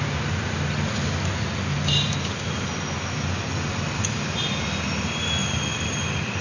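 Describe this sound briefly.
Steady rumbling background noise, like traffic.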